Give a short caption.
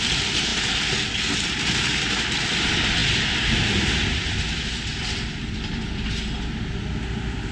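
Tracked demolition excavator's diesel engine running steadily as its grab tears at a brick building, with two long louder stretches of crunching, crashing debris and a few sharp knocks.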